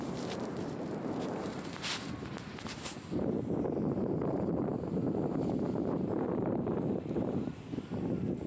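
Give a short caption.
Wind and jacket fabric rubbing against a handheld phone's microphone, a fluctuating rumble.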